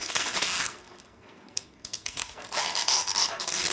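High-temperature Teflon tape being pulled off its roll with a rasping rip: a short pull just under a second long, then a longer pull from about two seconds in.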